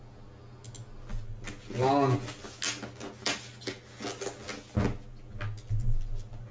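Sparse, irregular sharp clicks and taps, about eight over the stretch, with a brief hummed voice sound about one and a half seconds in.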